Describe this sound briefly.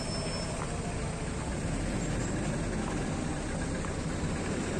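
Steady rumble of vehicle engines running at low speed, with road and traffic noise.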